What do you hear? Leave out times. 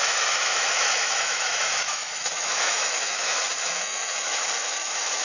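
Homemade jet engine running with a loud rush and a high-pitched turbine whine.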